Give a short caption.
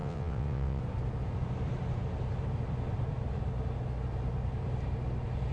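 Truck engine and road noise while driving: a steady, loud low drone.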